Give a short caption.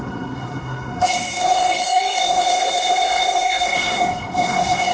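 Miniature railway train running.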